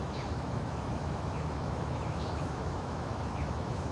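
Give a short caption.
Small birds chirping in short, repeated calls over a steady low background rumble.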